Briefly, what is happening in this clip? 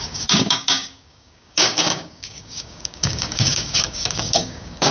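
Scattered knocks and clicks.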